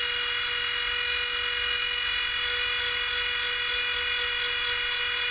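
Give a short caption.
Handheld Minicraft rotary tool running steadily with a high whine, its fine bit grinding the plastic of a headphone battery door.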